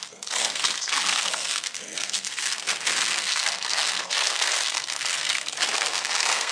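Clear plastic bags of LEGO pieces crinkling loudly and without a break as hands pick them up, squeeze and turn them over.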